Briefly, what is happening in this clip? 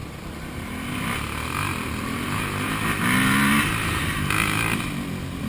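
Dirt bike engines idling steadily.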